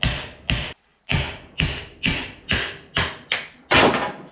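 A hammer striking a steel drift, about nine blows at roughly two a second with a short pause about a second in, each with a brief metallic ring. It is driving a collapsed bearing out of a Toyota Land Cruiser FJ45's front steering knuckle housing.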